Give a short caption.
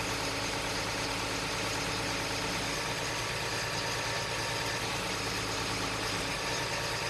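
An FMTV truck's diesel engine running steadily at a raised hand-throttle idle with the PTO engaged, driving the winch as it reels its cable in, heard from inside the cab.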